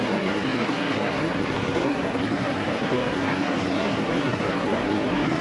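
Bakery machinery running: a steady mechanical noise with a constant low hum.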